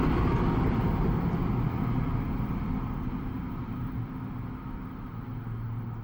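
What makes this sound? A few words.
train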